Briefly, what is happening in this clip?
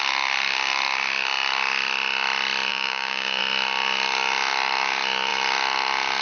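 Milwaukee M12 FID cordless impact driver hammering steadily on speed setting 3 as it drives a long 10 mm screw into a block of hard timber. It kicks in abruptly and stays noisy and even, under heavy load.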